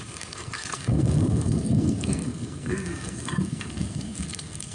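A sudden low rumble of buffeting on the microphone about a second in, fading away over the next few seconds, with a few light clicks over it.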